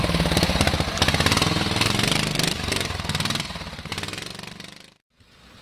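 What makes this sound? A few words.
motorcycle engine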